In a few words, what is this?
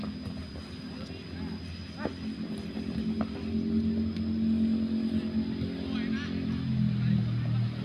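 engine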